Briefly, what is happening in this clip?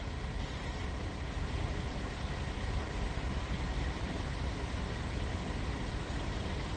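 Freight train rolling past: a steady rumble of rail cars on the track.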